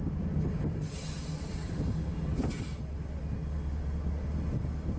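Diesel locomotive of a manifest freight train running close by, with a steady low engine drone and wheels rolling on the rails. A hiss rises over it from about one to three seconds in.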